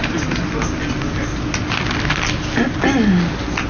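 Clay poker chips clicking together a few times as a player handles her stack at the table, over low room murmur. A short falling vocal sound comes about three seconds in.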